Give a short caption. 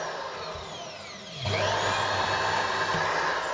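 Makita 2107F portable band saw running and cutting through a piece of paper micarta.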